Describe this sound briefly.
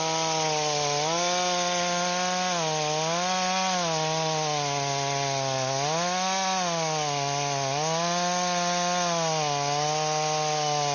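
Farmertec Holzfforma G660 two-stroke chainsaw running at full throttle while cutting deep into a large dry hardwood log.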